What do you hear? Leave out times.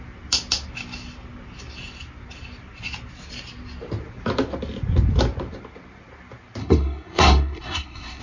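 Hands unpacking and handling small toys: scattered sharp clicks and taps with some rustling between.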